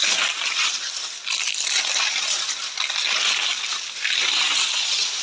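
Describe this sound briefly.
Dry sugarcane leaves being stripped and pulled from the stalks by hand.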